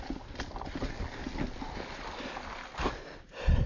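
Soft rustling and scattered small knocks, with a sharper knock about three seconds in and a low thump just before the end.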